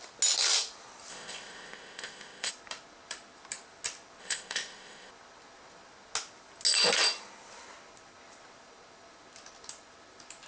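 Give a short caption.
Metal tweezers clicking and scraping against a small screw and the perforated metal hard-drive caddy in a laptop's drive bay as they work the screw loose. Scattered sharp clicks.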